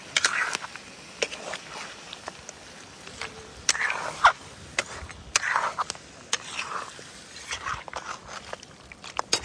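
Metal spoon and slotted spatula clinking and scraping against a steel wok while stirring raw pork pieces, with irregular sharp clinks between short scraping strokes.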